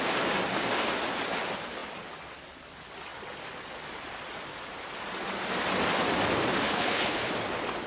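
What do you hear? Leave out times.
Sea waves breaking and washing ashore.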